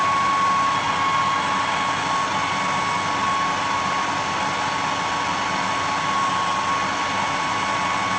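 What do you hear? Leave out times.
Hair dryer switched on and running at full power as a test load drawing about 10.5 A through a 6 A circuit breaker.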